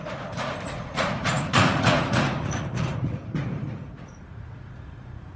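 Footsteps on a walkway over water: a quick run of knocks, several a second, that grows louder, peaks about halfway, then fades out by about four and a half seconds in.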